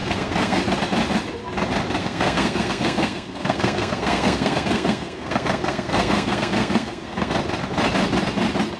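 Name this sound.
freight train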